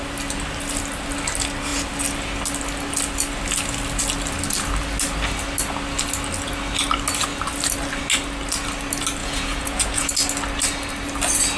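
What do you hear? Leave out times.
Eating sounds from rice eaten by hand off a steel plate: scattered soft clicks and smacks of chewing and of fingers working the rice on the plate, over a steady low hum.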